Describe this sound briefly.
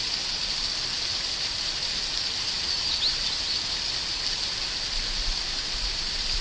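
Steady outdoor hiss with no clear source.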